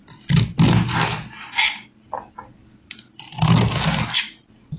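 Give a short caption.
A knife slicing through a head of raw cabbage held in the hand.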